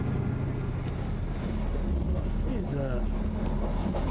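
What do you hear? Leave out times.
Interior of a ScotRail Class 158 diesel multiple unit running at speed: steady underfloor diesel engine drone and wheel-on-rail rumble.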